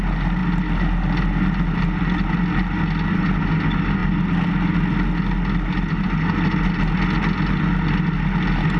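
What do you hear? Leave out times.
Engine of a snowplow vehicle running steadily at an even speed, heard close up from a camera mounted by the plow blade.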